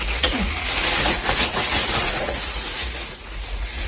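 Thin clear disposable plastic glove crinkling and rustling as it is pulled on over a hand, a continuous run of crackles that eases off near the end.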